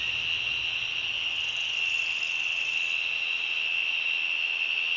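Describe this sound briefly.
Insect chorus: a steady high-pitched trill with a rapid, even pulsing chirp above it.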